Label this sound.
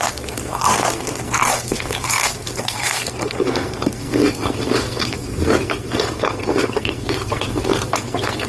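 chewing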